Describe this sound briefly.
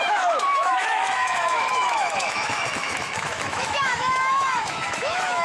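A basketball bouncing and thudding on a gym's hardwood floor, with spectators' high-pitched voices calling out over it throughout.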